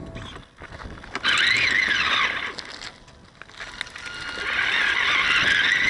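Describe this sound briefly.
RC car's electric motor and gear train whining as the car drives over gravel.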